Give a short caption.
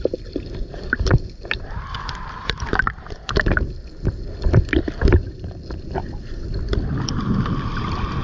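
Water sloshing and gurgling against a small boat's hull, broken by irregular knocks and thumps on the boat.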